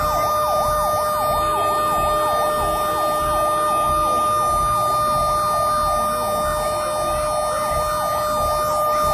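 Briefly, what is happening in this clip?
Fire engine siren sounding continuously in a rapid rising-and-falling yelp over a steady high tone.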